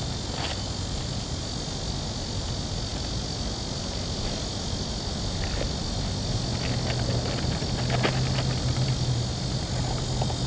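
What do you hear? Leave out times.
Steady high-pitched drone of insects, with a few short clicks and rustles of a meal packet being handled.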